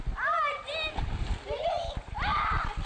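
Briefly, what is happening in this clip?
Children swimming and splashing in a swimming pool: water splashing in bursts.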